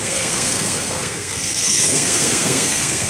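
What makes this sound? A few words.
waves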